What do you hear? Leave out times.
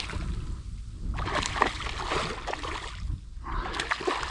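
Water splashing in three bursts, a hooked redfish thrashing at the surface beside the kayak while it fights the line.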